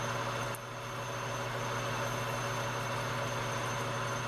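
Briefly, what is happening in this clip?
Metal lathe running steadily at speed while a twist drill in the tailstock chuck bores into the spinning workpiece, drilling the hole for a 1/8 pipe tap.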